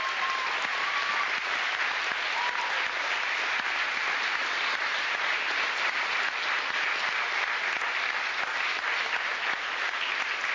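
Audience applauding, steady dense clapping that keeps up without a break.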